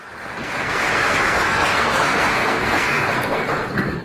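Audience applauding: the clapping builds over the first second, holds, and dies away near the end.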